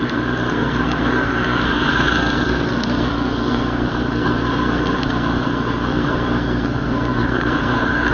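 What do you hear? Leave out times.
Sport motorcycle engines running steadily.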